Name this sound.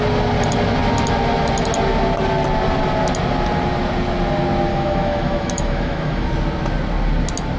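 computer mouse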